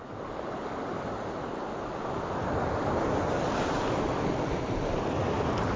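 Sea waves washing against a rocky shore in a steady hiss of surf, mixed with wind noise; it fades in at the start and swells a little midway.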